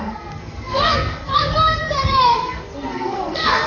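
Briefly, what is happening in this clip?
Boys' voices shouting and calling out excitedly while they play a running game, with a few dull low thumps.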